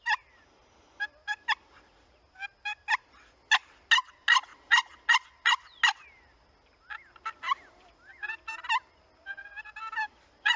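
A hand-held turkey call being worked: runs of short, raspy hen yelps, with a faster run of notes near the end.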